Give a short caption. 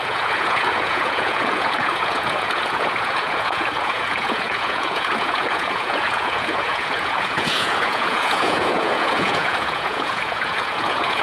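Many fish thrashing and splashing in shallow muddy water: a continuous churning splash.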